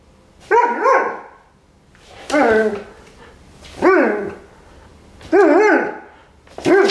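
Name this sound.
dog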